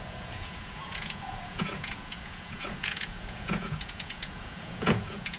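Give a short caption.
Click-type torque wrench tightening differential cover bolts, with short runs of ratchet clicks.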